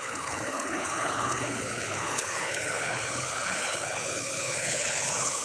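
A heavy vehicle's engine and tyres running past close by on the highway, a steady drone whose hiss grows toward the end as it comes alongside.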